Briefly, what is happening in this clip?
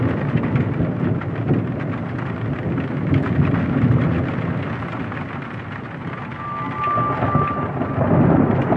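Rain with thunder rumbling, part of a dark ambient horror background track.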